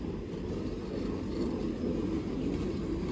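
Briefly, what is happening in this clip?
Freight train cars, gondolas and tank cars, rolling past close by: a steady rumble of steel wheels on rail.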